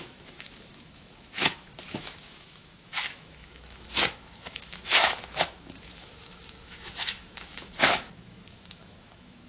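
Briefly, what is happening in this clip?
Inflated, air-filled slime being poked and squeezed by fingers, giving sharp irregular pops and clicks as trapped air bubbles are pressed out.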